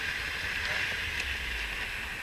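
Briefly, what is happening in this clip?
Triumph Herald 1200's 1147 cc four-cylinder engine running as the car drives, heard from inside the cabin along with road and wind noise. The engine note rises a couple of times as it pulls.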